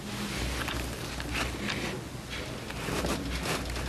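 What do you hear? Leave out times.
Scattered light rustles and sharp clicks from a young chinchilla moving about its wire cage on wood-shaving bedding and hay.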